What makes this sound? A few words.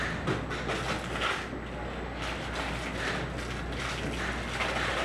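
handling noise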